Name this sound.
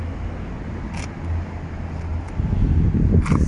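handling noise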